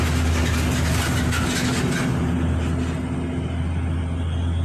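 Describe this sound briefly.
Road traffic.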